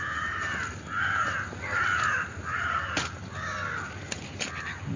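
A crow cawing, a series of about five harsh caws roughly a second apart, the last one weaker.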